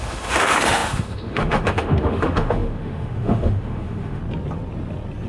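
Mountain bike being ridden: a loud rush of wind noise on the microphone about half a second in, then a run of rattling clicks from the bike, settling into a steady low rumble.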